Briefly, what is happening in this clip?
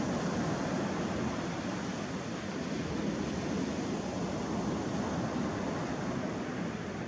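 Black Sea surf breaking and washing up a sandy beach: a continuous rushing wash that swells and eases slightly with each wave.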